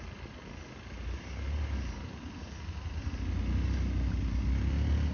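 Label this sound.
motorcycle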